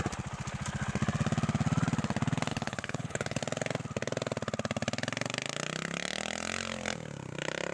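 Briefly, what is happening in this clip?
Trials motorcycle's single-cylinder engine running at low revs with throttle blips, its fast pulsing swelling and easing as it picks its way over the terrain.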